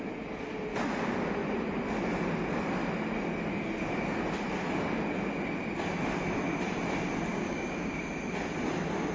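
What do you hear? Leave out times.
Moscow Metro train pulling in alongside the platform.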